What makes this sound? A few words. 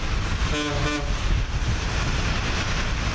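rain and traffic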